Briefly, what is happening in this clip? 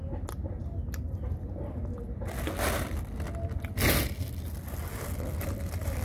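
Plastic bag of drink crinkling and rustling as it is picked up and handled.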